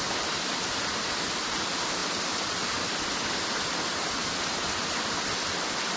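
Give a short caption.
Waterfall rushing into the pool: a steady, even hiss of falling water that does not let up.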